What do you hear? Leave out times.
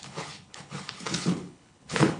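Rhodesian Ridgeback puppy tearing and chewing at a cardboard box.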